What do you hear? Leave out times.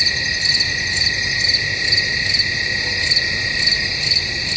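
Night chorus of crickets and frogs.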